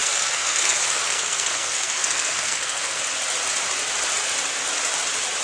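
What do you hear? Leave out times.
KATO N-gauge model electric trains running on the track: a steady high whirring from the motor and running gear with rail noise from the wheels.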